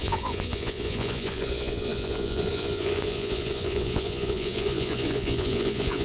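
Cañihua grains crackling and popping as they toast in a hot clay pot, stirred with a stick: a dense, steady crackle of many tiny pops over a hiss.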